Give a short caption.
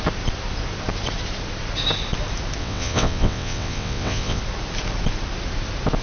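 Dry fallen leaves crackling and rustling under the hooves and muzzles of white roe deer stepping and foraging through the leaf litter, in irregular short clicks over a steady faint hiss.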